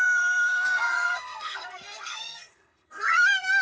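High-pitched screaming from several voices: one long held scream for about a second and a half with others overlapping it, a brief gap, then another rising and falling scream near the end.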